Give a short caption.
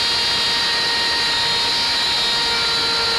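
Electric wood router running steadily at high speed, its bit cutting a groove in a wooden board: a loud rushing noise with a steady high whine.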